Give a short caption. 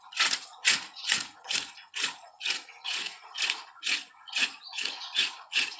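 Scaling a large carp by hand.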